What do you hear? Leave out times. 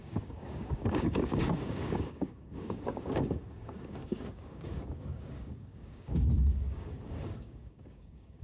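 Irregular clattering and rustling of objects being handled and knocked about.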